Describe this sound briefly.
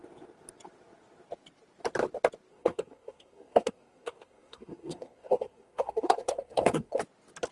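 Small metal hardware being fitted by hand to a wooden box lid: scattered sharp clicks and light metal clinks as the parts are handled and set, with a screwdriver turning small screws into the wood.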